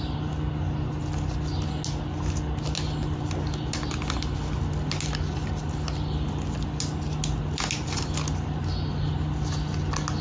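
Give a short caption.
Thin plastic wrap and a clear plastic blister tray being handled and peeled, making irregular sharp clicks, ticks and crinkles over a steady low hum.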